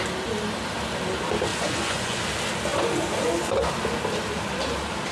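Stir-fry of garlic chive flowers and squid sizzling in a nonstick wok as a spatula turns it, scraping and knocking on the pan, the loudest knock about three and a half seconds in.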